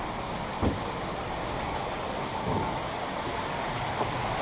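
Steady rush of water and the log boat running along the channel of a log flume ride, with a single knock about a second in.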